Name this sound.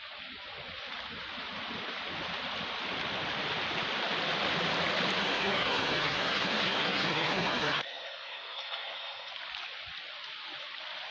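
river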